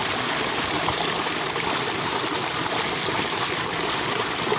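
Steady rush and splash of water gushing from a solar pump's 5-inch PVC delivery pipe into a concrete tank, the pump running at full flow.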